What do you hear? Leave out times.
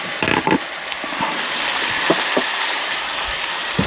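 Potatoes frying in hot oil in a pot, a steady sizzle, with a few sharp knocks and clatter of a lid and fork against the pot.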